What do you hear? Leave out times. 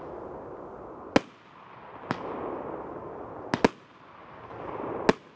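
Goldenfire SB-31 multi-shot firework cake (19 shots, 30 mm calibre) firing.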